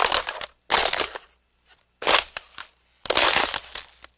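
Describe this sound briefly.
Ice cracking: a long series of short, sharp crackling and crunching bursts, separated by brief silences.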